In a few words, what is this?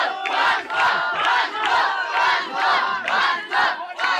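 crowd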